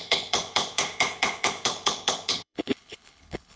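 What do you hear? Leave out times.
A small chisel struck with a hammer against a bronze casting, in runs of quick, sharp metallic taps that cut away casting fins and flashing.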